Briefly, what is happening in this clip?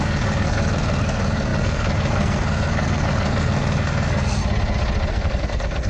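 Tractor diesel engine idling steadily just after being started.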